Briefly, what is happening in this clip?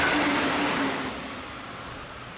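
Keihan Main Line electric trains running through a station at speed without stopping: a loud rush of wheels on rail with a repeating low beat.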